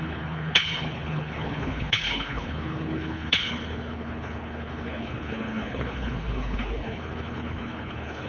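Caterpillar 320D excavator's C6.4 diesel engine running steadily, heard from inside the cab. Three sharp knocks come about one, two and three and a half seconds in.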